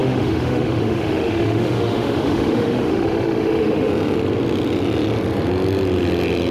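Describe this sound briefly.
A pack of historic racing motorcycle engines running loudly together as the field pulls away from a Le Mans-style start.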